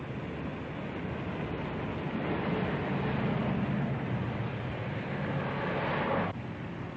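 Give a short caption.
A steady, engine-like mechanical rumble that slowly grows louder.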